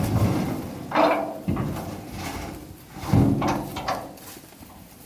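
Sawn wooden planks being slid off a truck bed and knocking against one another: a handful of separate wooden clunks and scrapes, quieter near the end.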